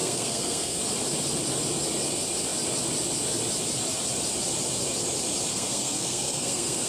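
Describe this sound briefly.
Steady ambient noise: a continuous high-pitched hiss over a low, even rumble, with no distinct calls or knocks.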